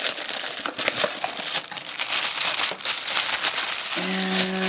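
Thin clear plastic bag crinkling and rustling in the hands, with many quick crackles, as a camera grip is pulled from its box still wrapped in it.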